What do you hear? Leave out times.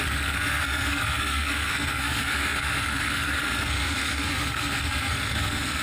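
Snowmobile running steadily at cruising speed along a trail.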